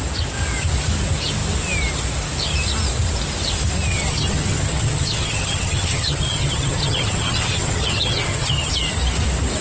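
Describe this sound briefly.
Open rice-field ambience: many small birds chirping in short calls, a steady high-pitched insect drone, and a low, uneven rumble underneath.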